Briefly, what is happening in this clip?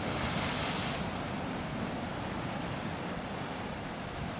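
Pacific ocean surf breaking along the shore and washing against lava rocks, with wind rumbling on the microphone.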